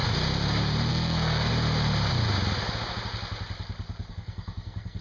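ATV engine revving under load as the quad churns through deep mud and water, with splashing. The pitch dips, climbs again, then falls to an even, rapid idle about two and a half seconds in.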